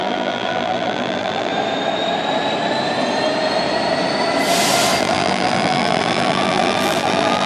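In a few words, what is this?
diesel locomotive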